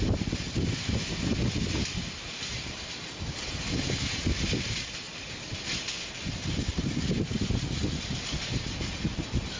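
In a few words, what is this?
wind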